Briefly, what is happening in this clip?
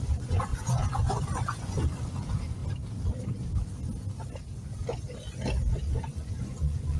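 Low rumble of a car driving over a rough, muddy dirt road, heard from inside the cabin, with scattered knocks and rattles from the bumps.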